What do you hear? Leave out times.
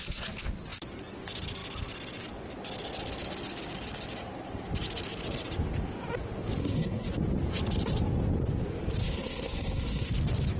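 Hand sanding of small wooden craft pieces with a flexible sanding block, in quick back-and-forth strokes. A few light clicks and knocks come first.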